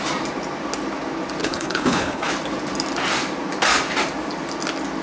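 Small clicks and crackles of a cooked prawn's shell being peeled by hand, with one louder sharp click about three and a half seconds in.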